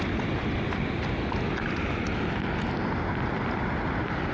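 Steady rush of a river riffle with wind on the microphone, and a scattered run of light clicks and knocks of stones on the rocky bank as a landed catfish is handled, stopping about three seconds in.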